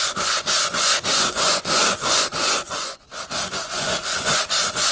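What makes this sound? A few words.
rubbing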